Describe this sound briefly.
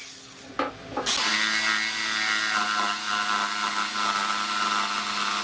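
Makita corded jigsaw cutting through a wooden board.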